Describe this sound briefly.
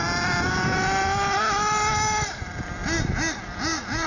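Thunder Tiger EB4 S3 nitro RC buggy's .28 two-stroke glow engine running hard, its high-pitched note rising and falling with the throttle.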